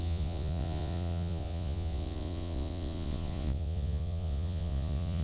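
Turbocharged Mazda 13B rotary engine running just after starting, its revs rising and easing back before settling into a steady idle about three and a half seconds in. The exhaust leak has just been repaired, and the exhaust is quiet.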